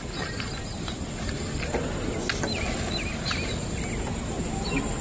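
Outdoor ambience: a steady high insect drone with a few short bird chirps, and one sharp click about two and a half seconds in.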